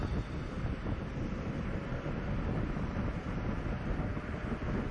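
Wind buffeting the microphone of a camera on a moving bicycle: a steady, loud rumble.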